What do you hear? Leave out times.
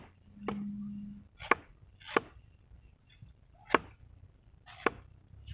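Large knife chopping and paring the outer layers off a banana sucker's corm, the blade striking through into a wooden log beneath.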